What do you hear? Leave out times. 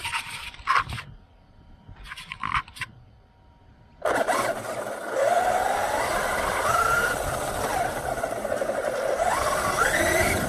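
Traxxas Unlimited Desert Racer RC truck driving hard, heard from the camera strapped to it: its brushless electric motor and drivetrain whine up and down in pitch with each burst of throttle, over the rumble and rattle of tyres and chassis on the ground.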